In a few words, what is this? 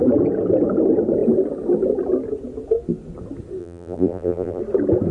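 water bubbles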